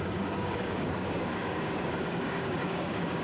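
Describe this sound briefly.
Union Pacific freight train passing a grade crossing.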